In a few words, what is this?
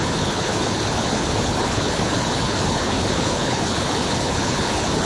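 weir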